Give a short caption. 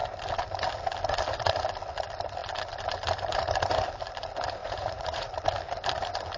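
Trek Top Fuel 9.8 mountain bike rolling fast downhill over a loose gravel road: tyres crunching over stones and the bike rattling continuously.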